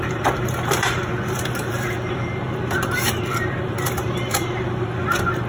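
Metal fork clicking and scraping against a foil-lined aluminium pan, with light foil crinkling, as smoked pork butt is pulled apart in its juices. The sharpest clicks come about half a second in and again near the end, over a steady low hum.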